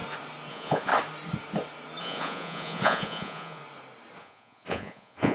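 High-speed blender running on a thick red pepper dip, with several knocks as the tamper is worked down through the lid. The motor switches off and winds down about four seconds in, and a couple of clunks follow as the jar is handled.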